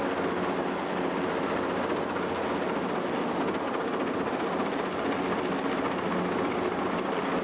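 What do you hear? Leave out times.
Heavy-lift helicopter hovering overhead with a load on a long line, its engine and rotor running loud and steady.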